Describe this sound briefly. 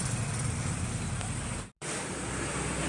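Street traffic noise: motorcycle and vehicle engines running.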